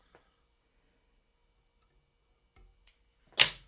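Small handling sounds at a fly-tying vise: a few faint clicks in an otherwise quiet room, then one sharp, short noise a little past three and a half seconds in, the loudest sound.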